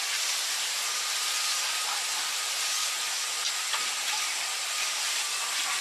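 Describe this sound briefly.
Outdoor ambience.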